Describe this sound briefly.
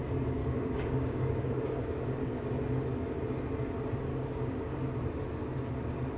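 Two-stage gas furnace running with its burners lit.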